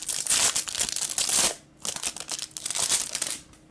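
Foil wrapper of a 2015 Bowman's Best baseball card pack crinkling as it is opened by hand, in two stretches with a brief pause about two seconds in, stopping shortly before the end.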